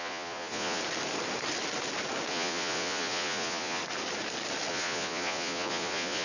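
Wildfire burning through dry brush and small trees: dense crackling and popping of burning twigs over a steady hiss. It turns louder about half a second in.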